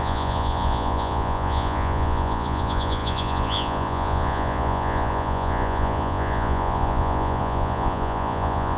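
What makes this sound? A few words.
bird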